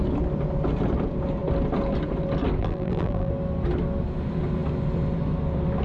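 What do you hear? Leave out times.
Diesel engine of compact earthmoving equipment running steadily while it works, with intermittent clanks and knocks.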